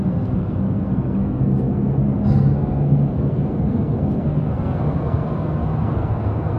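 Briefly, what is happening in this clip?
Steady road and engine noise inside the cabin of a moving minivan at highway speed.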